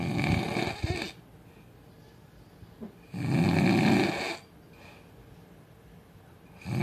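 A sleeping man snoring loudly: three snores about three and a half seconds apart, each lasting a little over a second, with quiet breathing between them.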